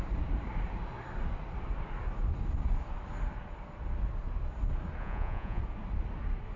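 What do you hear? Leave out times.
Boeing 737-800's CFM56-7B turbofan engines running, a deep, steady rumble that rises and falls in loudness.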